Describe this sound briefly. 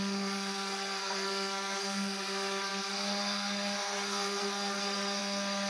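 Makita random orbital sander running steadily as it is worked across a wooden board, sanding away pencil guide marks to check the surface is flat. It makes a loud, even hum with a whine above it that holds one pitch throughout.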